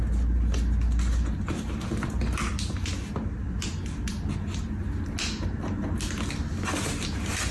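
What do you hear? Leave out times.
Cardboard shipping boxes handled on a wooden tabletop: scattered taps, scrapes and rustles of cardboard.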